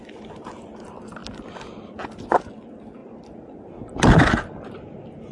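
Sea water lapping gently at an inflatable paddle board, with a few small handling knocks, then one short, loud splash about four seconds in as a hand and fish go into the water.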